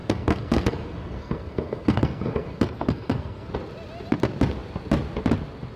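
Aerial fireworks shells bursting in a display: sharp bangs and cracks come in quick, irregular clusters of several at a time, with short lulls between them.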